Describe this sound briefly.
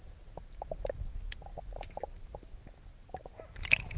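Water heard from under the surface of a shallow spring-fed pool: a muffled low rumble with scattered faint clicks and gurgles.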